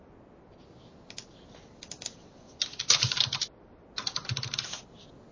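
Typing on a computer keyboard, in bursts of keystrokes. The two loudest runs come about three seconds in and about four and a half seconds in, with a short run near the end.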